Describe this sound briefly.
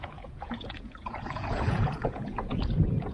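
Water splashing and lapping around a plastic sit-on-top fishing kayak, with irregular knocks and splashes scattered throughout and some wind on the microphone.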